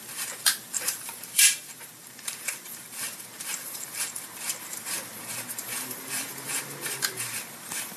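Small metallic clicks and taps of an Allen key working a bolt out of a folding bike's frame, with one loud, sharp click about one and a half seconds in and lighter ticks after.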